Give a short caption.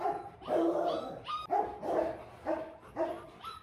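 Rottweilers barking over and over in quick runs of barks.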